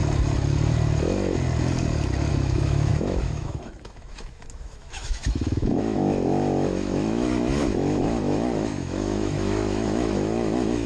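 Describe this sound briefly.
Yamaha WR250F dirt bike's four-stroke single-cylinder engine, revving up and down as the throttle is worked on and off.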